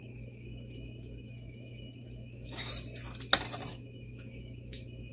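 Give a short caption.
A metal ladle working through thick curry gravy in a wok.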